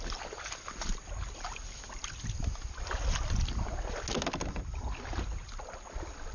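Wind rumbling on a handheld microphone, with scattered clicks and crunches and a sharp clatter of clicks about four seconds in.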